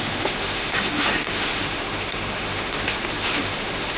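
A deck of cards being cut into packets by hand and the packets set down on a soft close-up mat: a handful of faint, short clicks and taps.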